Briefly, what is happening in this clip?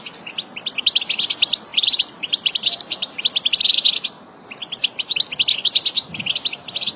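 European goldfinch twittering.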